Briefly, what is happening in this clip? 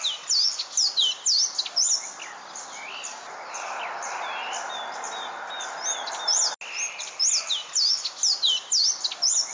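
Wild birds calling and singing: many quick, high chirps and short trills, at times with a steady hiss behind them. The mix of birds and background changes abruptly a few times.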